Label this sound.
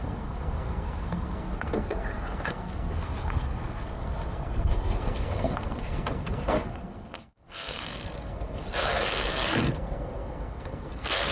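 electric ratchet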